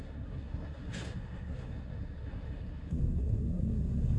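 Boat's outboard engine running, with wind buffeting the microphone and water noise; the low rumble gets suddenly louder about three seconds in.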